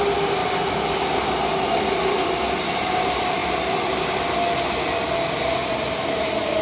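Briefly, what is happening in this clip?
Inside a running MTR A-Train electric multiple unit: a steady rumble of wheels and running noise, with a motor whine sliding slowly down in pitch as the train slows.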